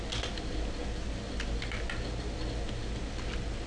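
Computer keyboard keystrokes: a handful of scattered, irregular key clicks over a low steady background hum.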